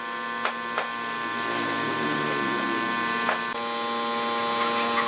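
Air spray-finishing rig running: a steady motor hum with overtones and a hiss, as of the compressor feeding the air spray gun. Four sharp clicks come in the first second and at about three and a half seconds.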